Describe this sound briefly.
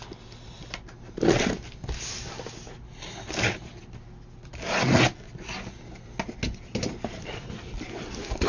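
Shrink-wrapped trading-card hobby boxes and their cardboard case being handled and unpacked: irregular scrapes, rustles of plastic wrap and light knocks, with a few louder bumps scattered through.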